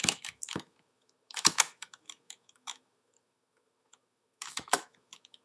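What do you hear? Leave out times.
Computer keyboard keystrokes.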